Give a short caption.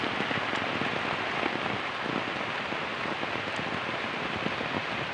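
Heavy rain pouring steadily onto wet ground and puddles.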